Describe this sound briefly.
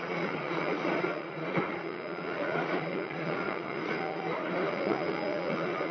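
Shortwave AM broadcast of Rádio Nacional da Amazônia on 6180 kHz, played through a Toshiba RP-2000F receiver's speaker. A voice comes through under a steady hiss of static, and the sound is thin, with little bass and little treble.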